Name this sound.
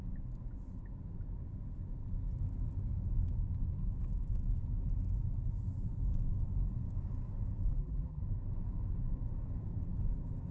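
car interior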